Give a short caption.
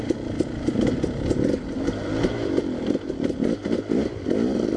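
Dirt bike engine ridden hard along a trail, its pitch climbing and dropping over and over with throttle and gear changes. Short knocks and clatter come through from the rough ground.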